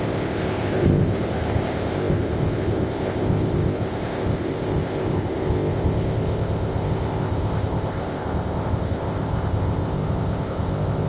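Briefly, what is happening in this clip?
Airboat's engine and propeller running steadily at cruising speed, a loud constant drone.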